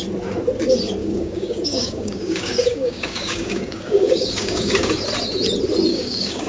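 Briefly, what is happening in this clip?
Domestic pigeons cooing steadily in overlapping calls, with higher chirps and scattered light clicks over them.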